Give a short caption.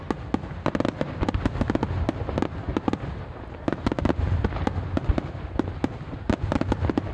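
Aerial fireworks barrage.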